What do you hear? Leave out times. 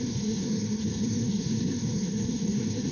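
Gravity-feed airbrush hissing steadily as it sprays black primer.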